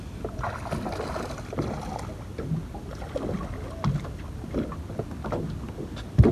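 Wind and water noise around a small fishing boat with scattered small knocks of handling, then a heavy thump about six seconds in as a hooked flathead is swung aboard and lands on the boat.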